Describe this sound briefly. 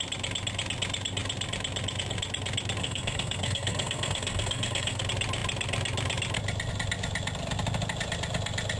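Paramotor engine running.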